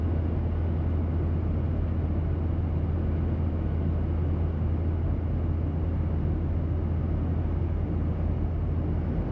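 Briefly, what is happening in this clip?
Steady cabin noise of a Boeing 737-800 in flight, heard at a window seat over the wing: the drone of its CFM56-7B turbofan engines and the rush of air past the fuselage.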